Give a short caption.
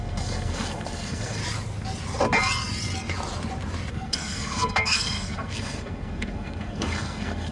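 A metal ladle stirring curry in a metal wok, scraping and clinking against the pan.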